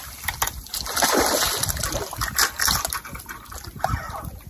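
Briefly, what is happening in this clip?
Hooked giant snakehead thrashing at the surface while being played on rod and line.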